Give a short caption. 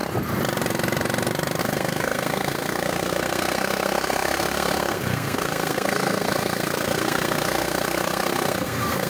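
A small motorcycle engine running while carrying a rider and passenger. Its note rises and falls several times as the throttle opens and closes.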